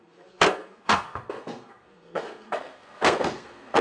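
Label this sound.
workout impacts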